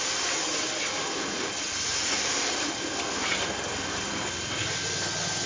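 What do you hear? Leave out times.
Water from a garden hose spraying onto a car's wheel and bodywork.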